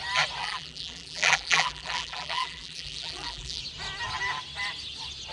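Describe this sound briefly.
Flock of domestic geese honking.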